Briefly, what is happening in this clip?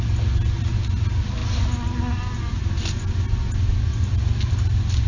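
Short, high, downward-slurred chip calls from small songbirds, a dozen or so scattered through, over a steady low hum.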